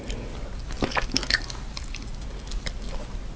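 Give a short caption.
Close-miked eating of small sea snails in their shells: sucking the meat out and chewing, with many sharp clicks of shell.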